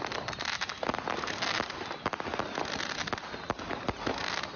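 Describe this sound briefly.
A 185-shot Weco Dreamcatcher firework battery firing shot after shot: a dense run of bangs and crackling from bursting shells.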